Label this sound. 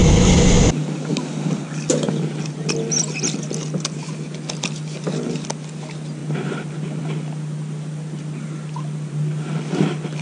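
fishing reel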